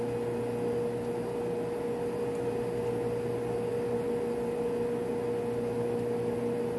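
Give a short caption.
Steady drone of running refrigeration plant machinery on board a ship, a constant even hum with one strong mid-pitched tone over lower ones.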